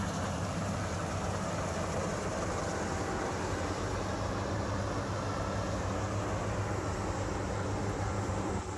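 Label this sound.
combine harvester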